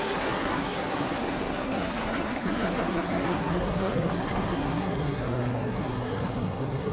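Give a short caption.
Rocket Lab Electron rocket's first stage, nine Rutherford engines, firing just after liftoff.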